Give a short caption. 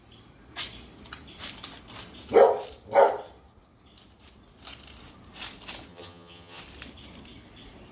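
A dog barking, about a dozen short barks that mostly come in pairs with pauses between them.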